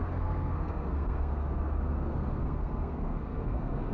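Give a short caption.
A car driving, heard from inside the cabin: a steady low engine drone that shifts in pitch a few times as the car speeds up and slows, under a constant hiss of tyre and road noise.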